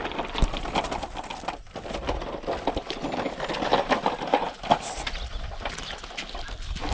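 Footsteps on wet gravel and mud, an irregular run of small clicks and scuffs, with a low rumble near the end.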